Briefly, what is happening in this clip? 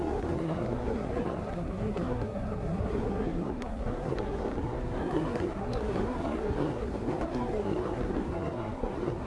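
Wind rushing over the microphone of a camera riding on a moving bicycle.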